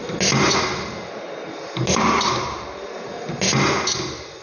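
Pneumatic double-acting cylinder on a 5/2 double-pilot valve, cycled by push buttons: three times, about every second and a half, a sharp clack followed by a short hiss of exhausting air that fades away.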